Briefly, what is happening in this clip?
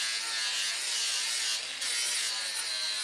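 Cordless 18V Makita angle grinder starting up and running with its abrasive disc pressed against steel, a steady motor hum under a harsh grinding hiss.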